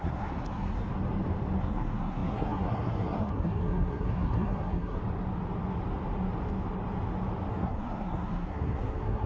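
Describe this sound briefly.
Car driving at steady speed, heard from inside the cabin: a continuous low rumble of road and engine noise.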